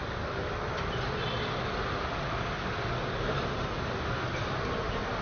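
Steady hum of roadside street noise, mostly passing traffic, with no distinct events.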